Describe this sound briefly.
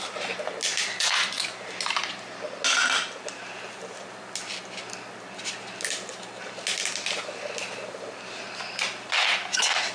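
Ice being pushed out of a plastic ice tray with a silicone backing and dropped into a glass jar: an uneven string of sharp clicks and clinks.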